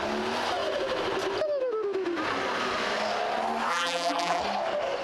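A car accelerating hard away, its engine note climbing and dropping several times as the revs rise and fall through the gears.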